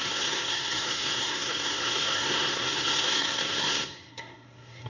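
MIG welder arc crackling and hissing steadily as a steel motor-mount plate is tack-welded in place, cutting off abruptly about three and a half seconds in.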